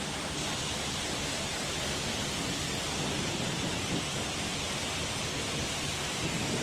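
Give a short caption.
Pressure washer spraying a jet of water onto a tractor's engine, a loud steady hiss of spray that holds without a break.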